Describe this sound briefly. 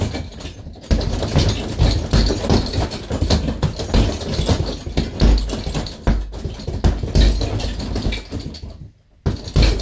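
Bare-knuckle punches landing on a hanging heavy bag in quick, uneven flurries, each hit thudding and setting the chain and swivel at the top jingling. The fitting at the top is loose, so it jingles more than usual.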